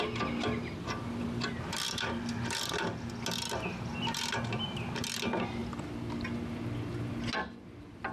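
Hand socket ratchet clicking as bolts are run in on a tractor's front grill guard. Rapid clicks at the start give way to five short ratcheting bursts spaced a little under a second apart, then one sharp click near the end.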